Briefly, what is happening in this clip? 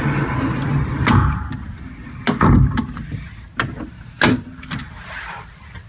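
Sharp clicks and a dull thump of a door handle and latch being worked, with a brief rushing noise before the first loud click.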